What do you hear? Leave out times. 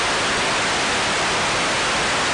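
Steady, even hiss of television static, held at a constant level with no other sound in it.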